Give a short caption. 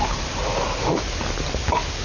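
A man drinking from a glass in gulps: irregular swallowing sounds with small clicks.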